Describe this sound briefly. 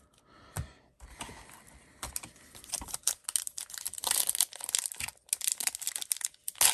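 Foil trading-card pack wrapper being torn open and crinkled, with cards handled and slid against each other.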